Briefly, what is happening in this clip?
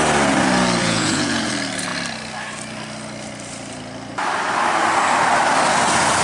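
A run of sports cars accelerating away one after another, the first a Bentley Continental GT convertible. Their engines rise and fall in pitch through the gear changes, and each pass breaks off abruptly.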